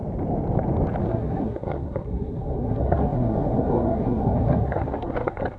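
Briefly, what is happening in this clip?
Wind rushing over a helmet camera's microphone during a mountain-bike descent, with quick clicks and rattles from the bike and tyres over the rough dirt trail.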